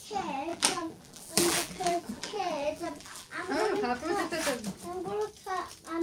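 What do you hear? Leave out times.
A child's voice talking, with a few sharp handling noises from the cardboard toy box.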